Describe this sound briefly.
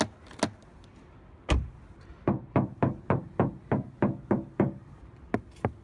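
Knocks on a car door's sheet-metal outer panel, sounding hollow with an echo.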